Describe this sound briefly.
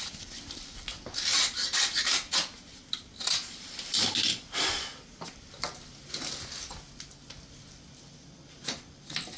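Wooden floor planks clacking and knocking as they are handled and laid loose for a dry fit, with irregular sharp knocks and a few short scrapes against a plank's edge.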